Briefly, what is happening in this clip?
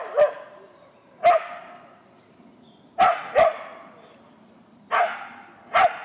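Siberian Husky mix barking at a deer.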